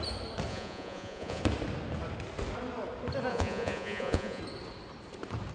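Handballs thudding on a wooden gym floor and against the goal, a sharp knock about once a second, echoing in a large hall with distant players' voices.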